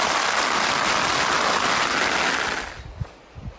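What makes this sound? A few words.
rain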